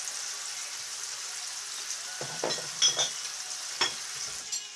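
Alaskan cod fillets searing in a frying pan of sesame oil, olive oil and butter, with a steady sizzle. A few short sharp clicks stand out around the middle and again about four seconds in.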